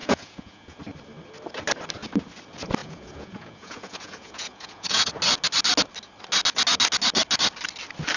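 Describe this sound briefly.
Handling knocks and clicks of a plywood board and piano hinge.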